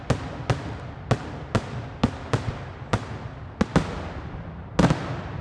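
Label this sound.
fireworks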